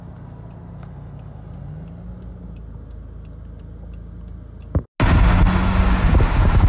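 A car engine runs low and steady at slow speed, with a slight rise in pitch partway through. About four and a half seconds in, this gives way abruptly to a loud rush of wind and road noise from a car moving at highway speed, with engine tones running underneath.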